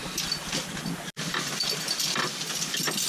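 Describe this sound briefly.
Light handling noises: a plastic detergent jug and a cloth laundry bag being moved about and lifted out through a boat's companionway, with scattered short knocks and rustles.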